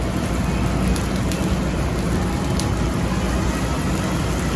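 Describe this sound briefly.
Whole butter and olive oil heating in a pan over a high gas flame: a steady sizzling hiss with scattered small crackling pops, over a steady low hum.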